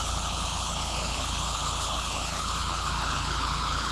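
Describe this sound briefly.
Water spraying from a pressure-washing rinse line to wash cleaner off landscape blocks. It is a steady hiss that shifts slowly as the spray moves, over the steady hum of the pressure washer's engine.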